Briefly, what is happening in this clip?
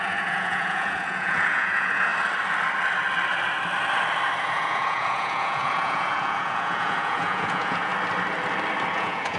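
OO gauge model train running along the track: a loud, steady whirr and rattle of motor and wheels on rail.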